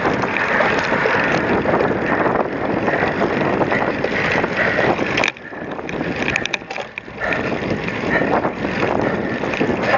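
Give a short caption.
Wind rushing over the microphone as a cyclocross bike is ridden hard over rough ground, with scattered sharp clicks and knocks from the bike.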